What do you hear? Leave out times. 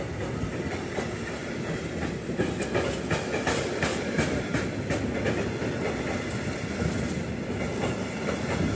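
Container freight train's wagons rolling past, a steady rumble with wheels clacking over the rail joints.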